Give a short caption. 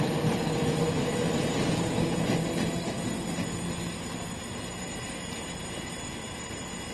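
Electric suburban train running at the platform.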